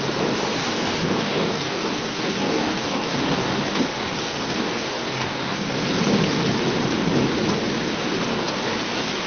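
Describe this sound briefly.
Steady rain hissing.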